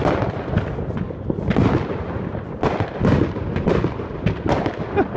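Consumer firework batteries (cakes) going off: an irregular run of sharp bangs, a couple or more a second, with crackling between them.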